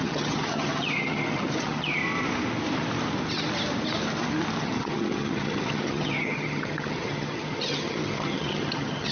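Short high animal calls, several times, each sliding down in pitch and then levelling off, over a steady low background rumble.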